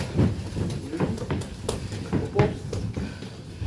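Boxing gloves landing punches and boxers' shoes shuffling on the ring canvas during a sparring exchange: a string of short, sharp thuds at irregular intervals.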